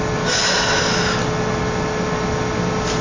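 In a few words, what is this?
room tone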